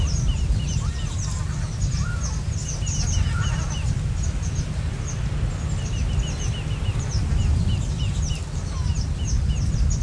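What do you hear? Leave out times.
Outdoor ambience: a steady low wind rumble, with a continual run of short high chirps and a few faint, lower bird calls.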